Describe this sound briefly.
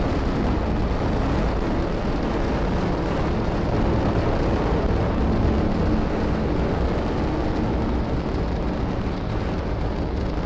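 The nine Merlin 1D engines of a Falcon 9 first stage climbing away just after liftoff: a loud, steady, dense rocket noise.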